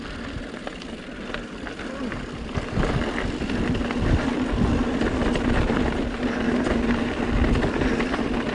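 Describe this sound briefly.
Mountain bike riding down a dirt singletrail: tyres rolling over dirt and rocks, with frequent rattles and knocks from the bike, and wind buffeting the helmet camera's microphone.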